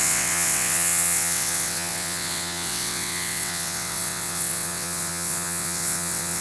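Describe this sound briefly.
Petrol engine of a portable bandsaw sawmill putters at low speed.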